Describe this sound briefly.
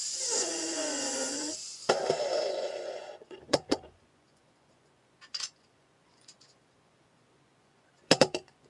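Angle grinder with a cut-off wheel cutting steel railroad rail, its pitch wavering and dipping under load.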